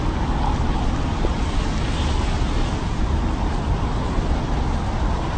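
Wind buffeting the microphone as a steady low rumble, over a fainter hiss of wind through the rushes.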